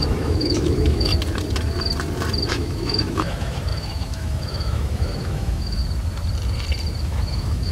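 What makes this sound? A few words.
cricket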